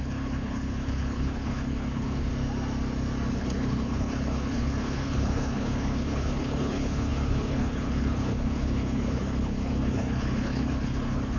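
Suzuki ATV engine running at a steady speed while riding along a dirt trail.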